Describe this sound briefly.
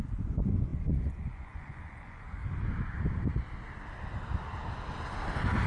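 Wind buffeting the microphone in uneven low gusts. Vehicles pass on the highway.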